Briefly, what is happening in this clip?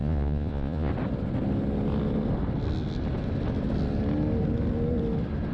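An engine running steadily, its pitch rising and falling several times as it speeds up and slows down.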